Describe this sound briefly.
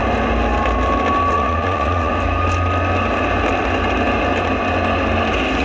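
Mitsubishi Lancer Evolution rally car's turbocharged four-cylinder engine at full throttle on a stage, heard from inside the stripped cabin with constant rattling over the drone.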